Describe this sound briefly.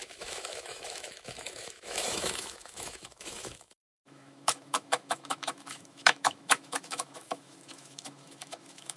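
Slime being pressed and squeezed by hand, in a run of short clips that break off sharply: dense crackling and popping from a crunchy bead-filled slime, a quieter stretch of rubbing and crinkling under a layer of paper.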